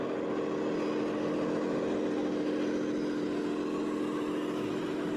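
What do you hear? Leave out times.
Steady engine-like hum from a large radio-controlled three-axle truck driving under load, holding one unchanging pitch over the busy background noise of an exhibition hall.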